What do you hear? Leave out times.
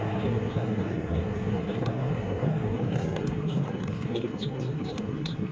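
Chickens feeding from a steel bowl of cooked rice.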